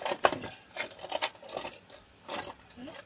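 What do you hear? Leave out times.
Irregular clicks, knocks and rustles of objects being handled close to the phone's microphone, with a few short sounds of her voice.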